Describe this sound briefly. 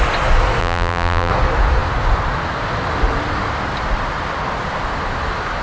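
Outdoor city rumble.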